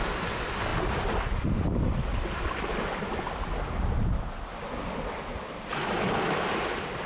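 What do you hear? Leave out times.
Small waves breaking and washing up onto a sandy beach.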